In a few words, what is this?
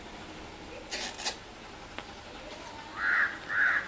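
crow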